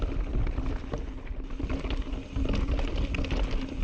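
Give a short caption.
Ride noise from a YT Jeffsy mountain bike on rocky dirt singletrack: steady wind buffeting on the action-camera microphone over the rolling tyres, with frequent small clicks and rattles from the bike over rocks and bumps.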